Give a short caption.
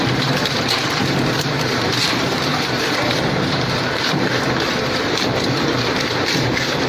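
Industrial shredder running under load, its toothed cutter shafts tearing and crunching scrap in the hopper: a dense continuous crackle over a steady motor hum.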